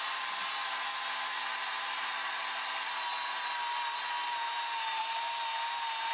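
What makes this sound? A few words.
drill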